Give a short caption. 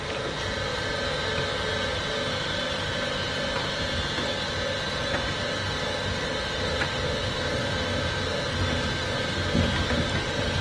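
Egg-collection conveyor running with a steady mechanical hum, with a few faint clicks as eggs roll onto its perforated metal table.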